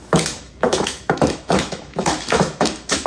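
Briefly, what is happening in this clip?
Mahjong tiles clacking.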